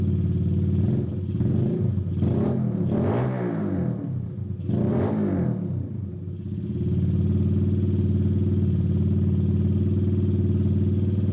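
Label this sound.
motorcycle exhaust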